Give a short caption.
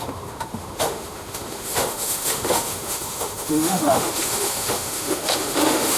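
Dry bamboo litter crackling and twigs snapping as a hunting dog pushes through a thicket of fallen bamboo, with scattered sharp clicks.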